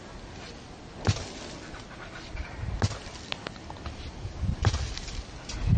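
Three sharp chopping strikes about two seconds apart, with a couple of lighter knocks between them, and a low rumbling sound rising near the end.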